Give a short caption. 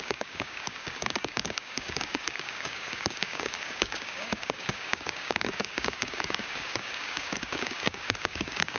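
Steady rain falling, with many sharp, irregular raindrop taps.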